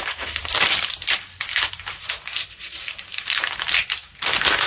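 Pink plastic bubble mailer crinkling and tearing in irregular crackly bursts as hands pick and pull at it to open it.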